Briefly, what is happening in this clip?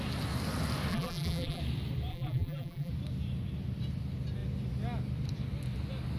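Road traffic close by: car and light-van engines running.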